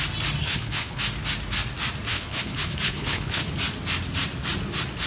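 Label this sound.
spray bottle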